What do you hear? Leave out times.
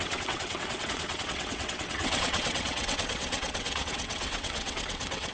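Portable concrete mixer running, a fast, even pulsing from its drive that carries on without a break while cement is tipped into the drum.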